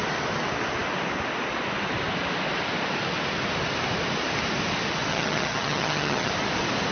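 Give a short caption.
Surf washing on a sandy beach: a steady, even rushing noise.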